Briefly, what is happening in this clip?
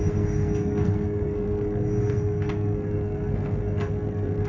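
Elevator running, heard from inside the cab.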